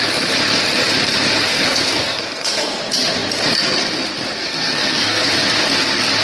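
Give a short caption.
GS017K popcorn filling line running: the volumetric cup filler and can conveyor make a steady mechanical whir and rattle.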